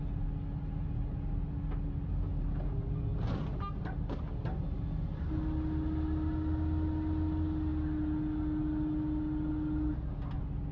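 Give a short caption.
Tow truck running with a steady hum.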